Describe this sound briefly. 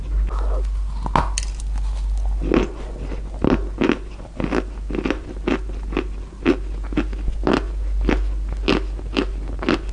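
White Turkestan chalk being bitten and chewed close to a clip-on microphone.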